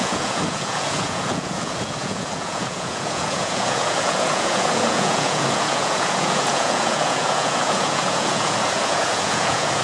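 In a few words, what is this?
stream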